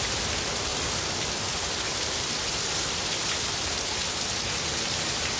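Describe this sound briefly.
Heavy rain pouring down with a steady hiss.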